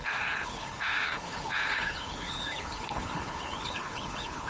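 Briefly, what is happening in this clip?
Loud, harsh bird calls.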